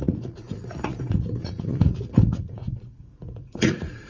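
Screwdriver tightening the small set screw in the bottom of a chrome towel bar's wall foot: irregular faint metal clicks and scrapes, then a sharper click near the end.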